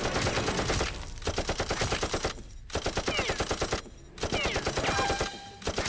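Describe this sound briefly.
Rapid automatic gunfire, fired at the flying monsters from the soldiers' blasters. It runs unbroken for most of the stretch.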